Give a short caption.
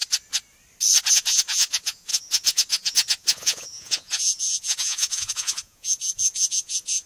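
Lyrebird singing at close range: several runs of rapid, sharp, clicking notes with short pauses between them.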